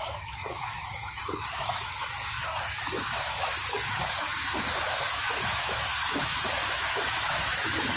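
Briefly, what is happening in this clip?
Splashing and gurgling of shallow floodwater as someone wades through it.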